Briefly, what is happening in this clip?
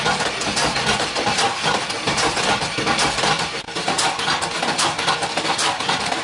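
Screw-shell forming machine running, with a steady dense clatter of small metal parts clinking and knocking together.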